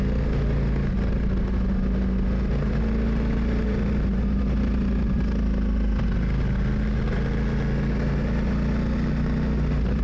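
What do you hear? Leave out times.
Motorcycle engine running steadily under way, with road and wind noise.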